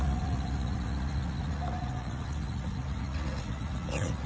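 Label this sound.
car engine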